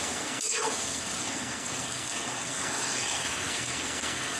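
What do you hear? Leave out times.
Paneer and vegetables sizzling steadily in oil in a kadai, with a metal spatula scraping and knocking against the pan as it is stirred.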